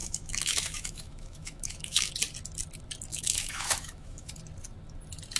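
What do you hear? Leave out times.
Plastic wrapper of a basketball trading-card pack crinkling and being torn open by hand: irregular crackles and rustles.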